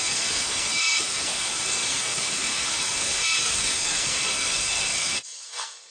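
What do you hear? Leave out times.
Sandblasting cabinet's blast gun spraying abrasive with a steady hiss as it strips a pressed-steel Tonka truck part.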